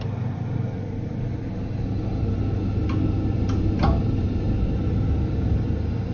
Ambient Droning
Here is a captured sound of a boiler in a neutral state and turning on, near the end of the clip.
I personally used this for the background ambience of a spaceship.
Enjoy
artificial, sci-fi